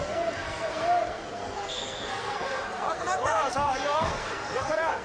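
Wrestlers' feet thudding and scuffing on the mat, with voices shouting in the arena: a run of short rising-and-falling calls about halfway through.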